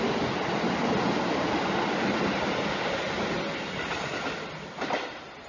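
Electric commuter train running past a station platform: steady wheel and rail noise that slowly fades as the last cars go by, with a sharp knock near the end before it drops away.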